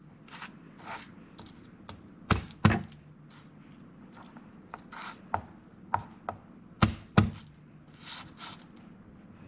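Chef's knife cutting garlic cloves on a cutting board: irregular sharp knocks of the blade on the board, often in quick pairs, between softer scraping swishes.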